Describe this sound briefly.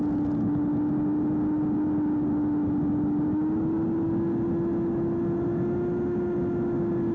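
Electric motor and propeller of a Baby AR Wing Pro flying wing running at cruise throttle, a steady hum over a constant hiss.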